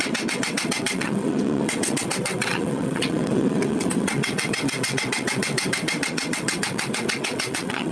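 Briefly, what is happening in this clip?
Hammer striking red-hot steel on an anvil, forging a billet of forge-welded ball bearings out into a knife blade: rapid, regular blows over a steady low roar.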